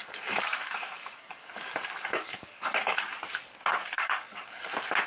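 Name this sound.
hand mixing food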